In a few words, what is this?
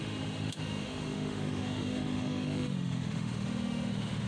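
vehicle engine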